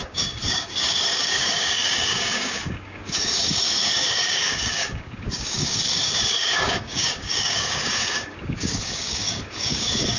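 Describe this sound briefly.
Woodworking tools working wood in a run of short passes, each with a high whine that slides down in pitch, broken by brief pauses.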